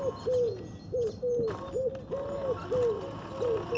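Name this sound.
pigeon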